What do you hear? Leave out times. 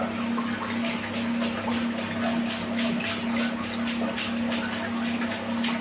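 Aquarium water circulation running: a continuous light trickling and splashing of water over a steady low electric hum from the pump.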